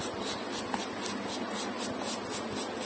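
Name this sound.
paintbrush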